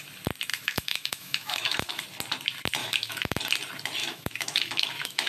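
Mustard and cumin seeds spluttering in hot oil in a steel kadai: a steady sizzle broken by irregular sharp pops as the mustard seeds burst, while a metal spatula stirs them.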